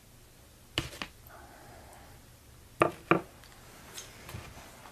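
A few sharp clicks and taps from hands handling small objects: two close together about a second in, two more about three seconds in, and one near the end, over quiet room tone.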